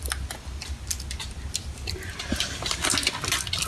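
Fingers picking and peeling tape off a small plastic container, making light clicks and crinkles of tape and plastic. The clicks grow busier about two seconds in.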